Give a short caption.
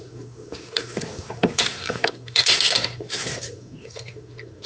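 Plastic toy garbage truck and small plastic toy trash cans being handled and knocked together: irregular clicks, taps and rattles, with a few brief scraping stretches.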